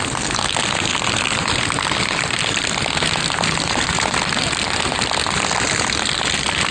Stadtkern, Essen, Deutschland - essen, kettwigerstr, water play fountain
At the city pedestrian area. The sound of a playful water fountain, that can be activated by the feet.
In der City Fussgängerzone. Der Klang eines Wasserspiels, das mit den Füßen aktiviert werden kann. Im Hintergrund Passanten und Verkehr von einer kleinen Nebenstraße.
Projekt - Stadtklang//: Hörorte - topographic field recordings and social ambiences
Essen, Germany, 4 April, 15:10